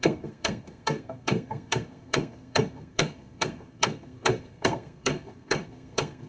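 Hand screwdriver driving a screw into a fiberboard desk panel, making a sharp click with each twist, evenly spaced at about two and a half clicks a second.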